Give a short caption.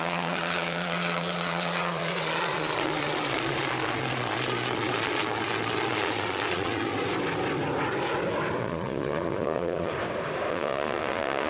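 A MiG-29 jet fighter and a Hawker Hurricane with its Rolls-Royce Merlin 35 piston engine flying past together in close formation. There is loud, steady jet noise from the MiG-29's twin turbofans, and under it a low tone that falls steadily in pitch as the pair pass.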